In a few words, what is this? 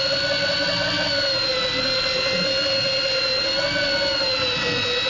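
electric fishing reel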